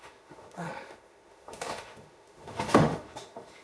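Heavy old wooden plank doors being wrenched and shoved, giving a string of wooden knocks and scrapes; the loudest is a longer scrape about three seconds in.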